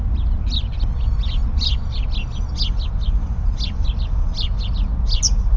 Berlin, Tempelhofer Feld - field ambience /w birds
08:06 Berlin, Tempelhofer Feld - field ambience
Deutschland, 27 July, 08:06